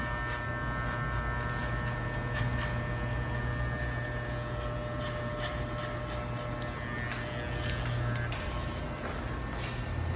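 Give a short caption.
Corded electric hair clippers running with a steady hum as they cut a man's hair.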